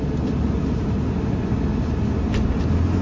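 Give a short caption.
Diesel four-wheel-drive pickup truck running and driving off, heard from inside the cab.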